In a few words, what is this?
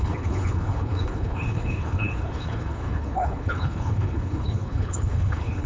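turkey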